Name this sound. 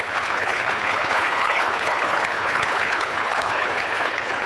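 applause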